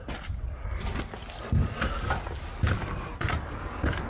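Footsteps on a gritty, rubble-strewn floor: three heavy steps about a second apart, with scraping clicks of grit and debris between them, over a low steady rumble.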